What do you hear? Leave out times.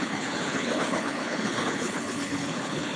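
Florida East Coast Railway intermodal freight train's double-stack and container flatcars rolling past close by.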